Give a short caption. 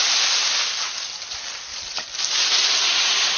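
Dry autumn leaves rustling and crunching as a dog plunges and burrows through a leaf pile.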